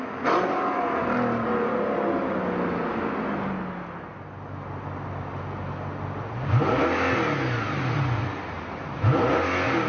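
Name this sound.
sports car exhaust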